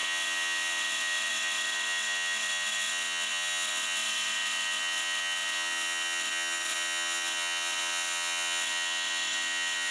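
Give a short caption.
Spindle of an 8' x 4' rack-and-pinion CNC milling machine cutting a curved slot through a wooden board: a steady, high whine with the cutter's noise underneath, unchanging throughout.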